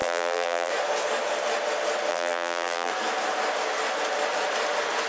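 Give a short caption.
O-gauge model steam locomotive and passenger cars running on three-rail track: a steady whirring hum from the locomotive's motor and wheels, with a light regular clicking.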